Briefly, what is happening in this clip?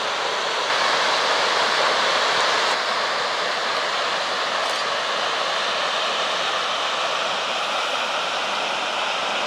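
Waterfall and its stream rushing.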